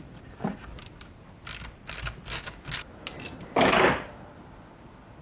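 Socket wrench with a 7 mm socket clicking in quick, uneven runs as it backs a nut off a battery terminal bolt, then a louder metallic clatter about three and a half seconds in.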